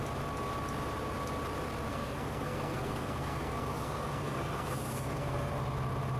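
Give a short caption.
Inside the cab of an EMD GT46MAC (WDG4D) diesel freight locomotive under way: the steady low drone of its 16-cylinder two-stroke turbocharged engine and running gear.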